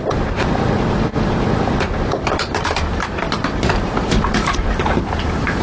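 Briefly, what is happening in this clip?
Green plastic toy army men cracking and snapping under a car tyre, in several runs of sharp cracks, over the car's low steady rumble.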